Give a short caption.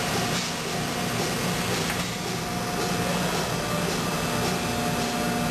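Injection moulding machine running through a cycle with its stack mold closed.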